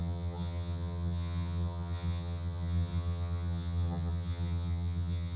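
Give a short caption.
Evening insect chorus.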